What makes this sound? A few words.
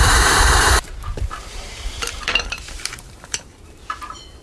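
air blow gun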